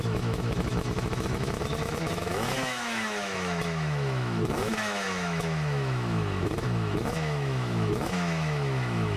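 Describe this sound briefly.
Two-stroke motorcycle engine with an expansion-chamber exhaust, running steadily.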